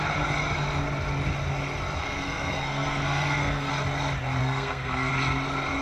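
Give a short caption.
Car engine held at high revs during a burnout, a steady drone that wavers slightly in pitch, over the rushing hiss of the spinning rear tyres.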